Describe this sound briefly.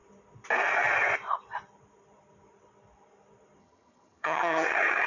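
A ghost box app playing through a phone speaker.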